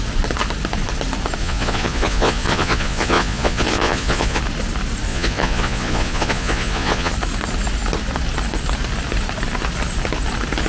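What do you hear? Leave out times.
Rain falling steadily on an umbrella, with many separate drops ticking sharply on the canopy.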